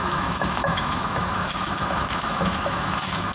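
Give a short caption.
Thin sheet of beaten egg sizzling in a hot, lightly oiled frying pan, with many scattered crackles and pops.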